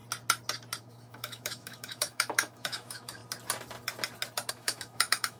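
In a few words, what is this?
spoon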